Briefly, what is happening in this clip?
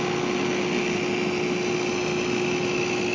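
Steady hum of a reef aquarium's running pumps and circulation equipment.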